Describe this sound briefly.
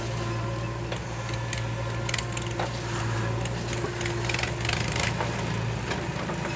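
JCB 3DX backhoe loader's diesel engine running steadily as the backhoe digs and loads soil.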